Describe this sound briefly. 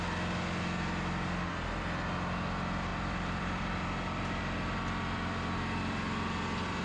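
Short school bus engine held at high revs in a burnout, the rear tyre spinning on concrete.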